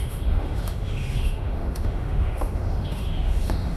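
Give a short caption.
Small birds chirping, many short calls with some quick downward-gliding notes, over a steady low background rumble. Irregular light crackles run through it, fitting footsteps on dry leaf litter.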